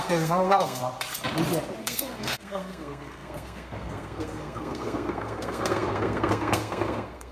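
Metal clinking and knocking for the first few seconds, then a forklift's lift motor running steadily for about three seconds and cutting off suddenly near the end, leaving a faint low hum.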